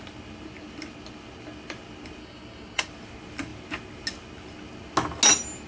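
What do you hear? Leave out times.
Light scattered metallic clicks and taps while the milling machine stands stopped.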